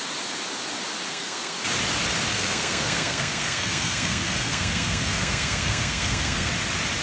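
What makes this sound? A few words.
rain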